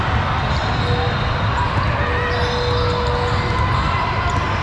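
Basketballs bouncing on a hardwood court against a steady din of many voices in a large, echoing sports hall.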